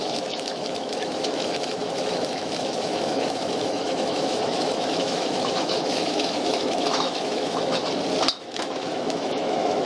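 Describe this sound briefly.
High-powered gas wok burner running with a steady rushing noise, while a metal ladle scrapes and clinks against the wok and food sizzles in hot oil.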